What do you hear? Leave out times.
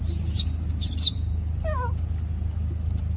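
Newborn macaque crying: short calls that slide up and down in pitch.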